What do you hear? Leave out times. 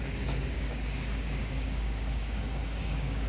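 Diesel farm tractor engines running steadily under load as they tow heavily laden sugarcane trolleys, a continuous low engine drone.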